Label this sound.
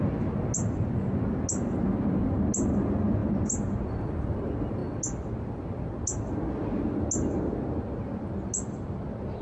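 northern cardinal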